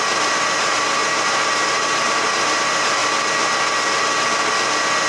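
Metal lathe running at a steady speed during peck drilling, with a twist drill in the tailstock chuck fed into the spinning workpiece. It makes a steady hiss with a thin, steady whine.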